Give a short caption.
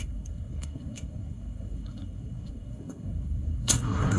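Small clicks and taps of hands handling a toy and its packaging.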